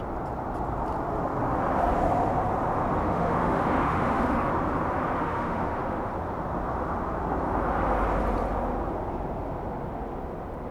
Soundscapes > Urban
City Traffic
Recorded in Grand Junction, CO on North Avenue. TASCAM DR-05X.
Cars, Motorcycle, Streets